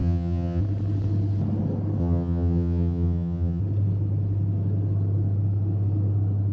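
Fishing boat's engine running steadily underway, a low, even drone.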